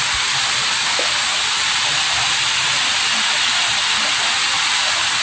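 Steady, even hiss of falling water at a waterfall, with no change in level.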